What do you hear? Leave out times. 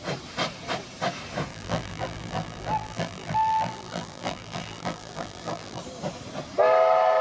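Double-headed steam locomotives working a passenger train, their exhaust beating in a steady, even rhythm of chuffs.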